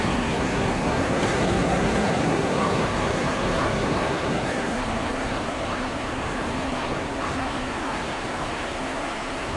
Ocean Waves Loop - Day
Recorded with Zoom H5 at night in Maine, USA. Same as my "Ocean Waves Loop - Night" sound but overdubbed squeaky toy sounds to imitate seagulls in the day.
ocean, field-recording, day, waves, sea, beach